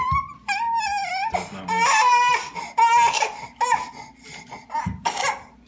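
A toddler vocalizing in a string of high, wavering squeals and cries, each under a second long, that die down near the end.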